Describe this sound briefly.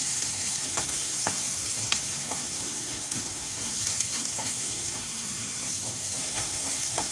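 Chopped onions and minced garlic sizzling in hot oil in a nonstick frying pan.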